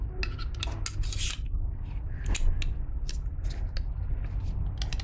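Gerber pack saw being handled with its molded plastic sheath: scattered sharp clicks and scrapes as the toothed blade is worked into the sheath, ending in a quick run of clicks. A steady low rumble lies underneath.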